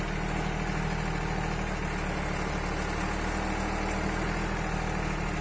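Swaraj 960FE tractor's diesel engine running steadily at an even speed while it powers the Bull backhoe attachment digging soil.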